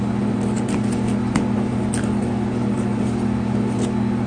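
Close-up chewing and eating sounds: soft wet mouth clicks and squishes as quesadilla and french fries are chewed, with a few sharper crackles. A steady low hum lies under it throughout.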